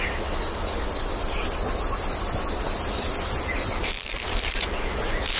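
Insects chirping like crickets: a steady high-pitched hum, with two louder, rapid pulsing trills about four and five and a half seconds in.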